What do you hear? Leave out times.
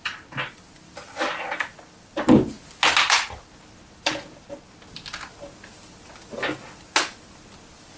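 Irregular clicks, taps and knocks of a laptop and its cable being handled on a wooden desk: the lid opened, a cable plugged in, keys pressed.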